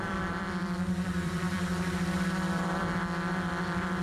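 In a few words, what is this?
quadcopter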